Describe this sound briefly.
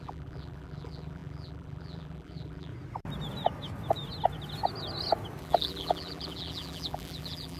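Broody hen making a low, drawn-out clucking on the nest, over faint, repeated high peeps.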